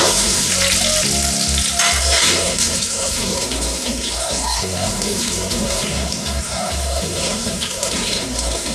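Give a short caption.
Sliced onions and green chillies sizzling in hot coconut oil in a stainless steel pressure cooker, stirred with a metal slotted spoon that clicks against the pot.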